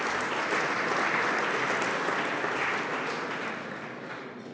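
Audience applauding, strongest in the middle and fading away over the last second or two.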